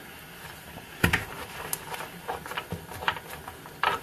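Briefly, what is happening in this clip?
Plastic toilet-seat mounting nut being worked by a gloved hand: faint, scattered clicks and scrapes of plastic against porcelain.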